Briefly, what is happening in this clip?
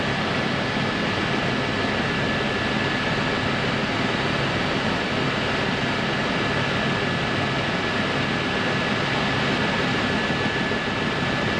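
Helicopter's engine and rotors heard from inside the cabin in flight: a loud, steady drone with a constant high whine.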